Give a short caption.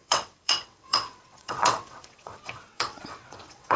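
A spoon stirring shredded cabbage coleslaw in a glass bowl, with irregular clinks of the spoon against the glass, a few of which ring briefly.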